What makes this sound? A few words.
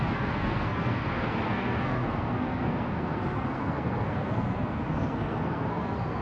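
traffic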